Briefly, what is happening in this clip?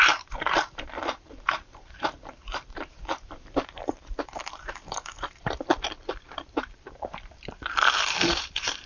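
Chewing and crunching of deep-fried, breadcrumb-coated cheese balls and a sugar-coated glutinous-rice twisted doughnut.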